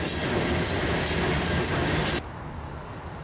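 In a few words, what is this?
freight train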